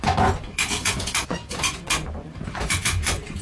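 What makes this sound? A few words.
come-along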